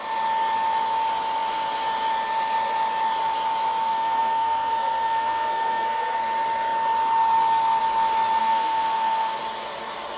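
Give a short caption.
Hand-held hair dryer blowing steadily: a whine held at one pitch over a rush of air, swelling and fading in loudness as it is moved about. It is heating the crackle medium on a ceramic piece to open the cracks.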